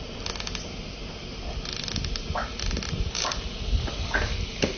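Several short bursts of rapid clicking and a few single ticks from a plastic steam iron as it is handled and turned over.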